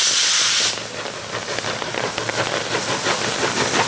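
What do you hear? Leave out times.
C32 class 4-6-0 steam locomotive 3237 passing with a loud hiss of steam.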